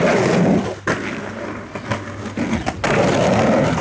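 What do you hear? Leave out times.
Polyurethane skateboard wheels rolling over a concrete bowl in long runs, broken by short pauses, with occasional knocks of the board.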